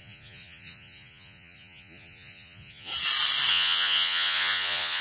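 Angle grinder with a cutting disc biting into the steel shell of a hermetic fridge compressor to cut it open. About three seconds in, it starts suddenly as a loud, steady, high grinding hiss. Before that there is only a fainter steady hiss.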